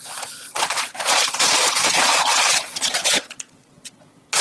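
A bag crinkling and rustling as it is handled and wrapped around candle holders, in irregular crackly bursts; it stops for about a second and starts again near the end.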